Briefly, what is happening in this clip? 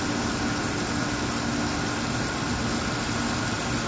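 Grinding machine grinding a metal die, running steadily: an even noise with a low steady hum and fainter higher steady tones.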